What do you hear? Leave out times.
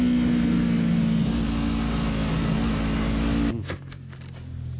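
Yamaha sport motorcycle's engine on a circuit lap, the revs rising and falling as it accelerates and slows for corners.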